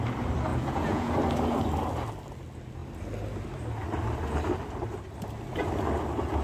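A vehicle engine running at a low, uneven throb, easing off slightly about two seconds in, with people's voices over it.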